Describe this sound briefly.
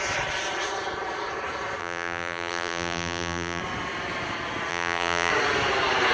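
Viggen delta-wing jet flying past, a steady jet rush with a sweeping, phasing whoosh.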